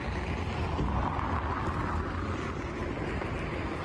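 Strong wind buffeting the handheld camera's microphone, a steady, loud rumbling roar.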